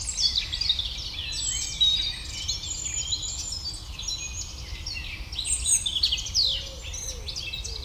Court-St.-Étienne, Belgique - Forest and birds
It's very uncommon to have a short time without planes and I took advantage to record the forest during this short period. The masters of the woods : Robin, Common Pheasant, Eurasian Blackcap, Wood Pigeon, Blackbird, Common Chiffchaff. Discreet : Eurasian Wren, Great Spotted Woodpecker (5:50 mn), Western Jackdaw, one human and a dog, plump mosquito on the microphone.
Court-St.-Étienne, Belgium, 18 April 2018